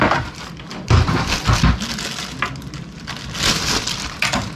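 Clear plastic bag crinkling and a cardboard box being handled as a keyboard is unpacked, in several short rustling bursts with a couple of dull knocks about one and two seconds in.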